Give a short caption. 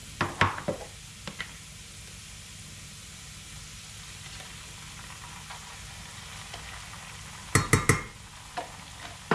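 Food sizzling steadily in a frying pan, with a few sharp knocks and clatters of kitchen utensils and containers.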